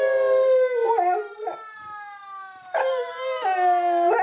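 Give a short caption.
A boxer dog howling along with a fire engine siren, whose tone slides slowly downward. The dog's long, wavering howls come in two main stretches.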